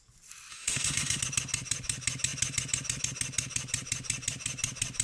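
Stuart 7A model steam engine running on compressed air, set going by a spin of the flywheel about a second in, then a fast, even exhaust beat of roughly nine puffs a second. It sounds a whole lot smoother, its valve eccentric timing freshly adjusted.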